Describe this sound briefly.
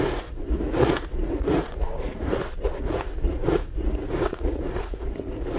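Bites of crumbly frozen whipped ice being crunched and chewed, with many small crisp crackles as the icy chunks break between the teeth.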